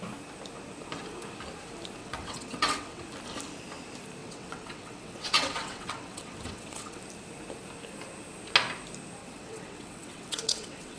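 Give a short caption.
Eating by hand from a stainless steel plate: fingers mixing and scooping wet rice and mutton curry against the metal.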